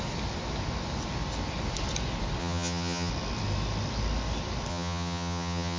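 Steady low outdoor background rumble, with a few faint clicks about one and a half to two and a half seconds in.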